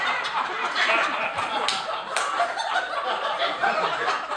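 Audience laughing at a punchline, with two sharp smacks a little past halfway through.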